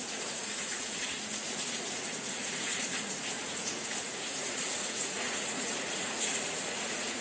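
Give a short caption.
Steady rain falling on wet ground, an even continuous hiss of drops.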